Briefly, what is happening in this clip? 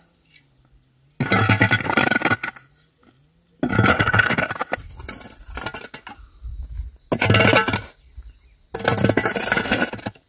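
Burned debris being cleared.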